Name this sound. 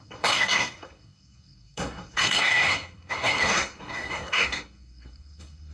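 metal objects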